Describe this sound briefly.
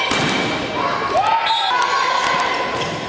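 Volleyball rallies in a gymnasium: the ball struck again and again and hitting the court in sharp, echoing smacks, over the shouts and talk of players and spectators.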